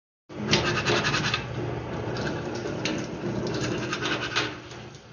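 Rough scrubbing pad rubbing over a PLA+ 3D-printed box in a run of scratchy strokes, under hot tap water running into a stainless steel sink. The scrubbing knocks loose the stringing on the print. The sound starts under half a second in, after a brief dropout.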